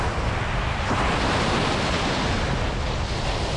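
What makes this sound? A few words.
ocean waves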